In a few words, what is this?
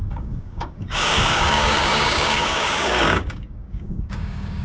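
electric ratchet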